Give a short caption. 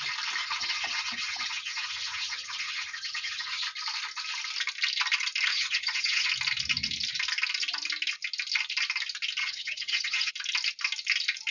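Food frying in hot oil.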